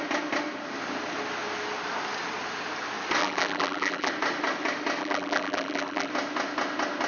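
Hydraram FX 680 hydraulic breaker hammer on a Doosan DX490LC-3 excavator hammering in rapid, even blows of about six a second. It stops about half a second in, leaving the excavator's engine drone, and starts hammering again about three seconds in.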